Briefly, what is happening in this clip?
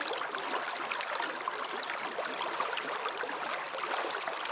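River water flowing in a steady rush, with fine, constant trickling and babbling.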